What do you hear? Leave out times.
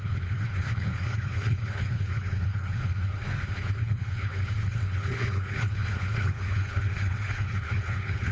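Engine of an off-road vehicle running steadily at riding speed, with a constant rush of wind noise over it.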